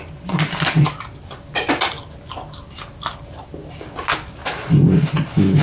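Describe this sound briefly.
Close, quiet chewing and biting of a dried, pressed squid snack, with scattered small crackles and wet mouth sounds and a few louder bites.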